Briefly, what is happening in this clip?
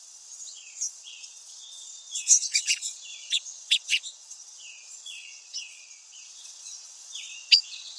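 Small songbirds chirping and calling, with rapid trills breaking in several times.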